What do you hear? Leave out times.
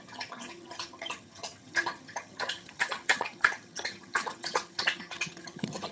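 A pug eating dry food from a plastic bowl: a dense, uneven run of crunching chews and clicks, with the bowl knocking. A few brief ringing clinks.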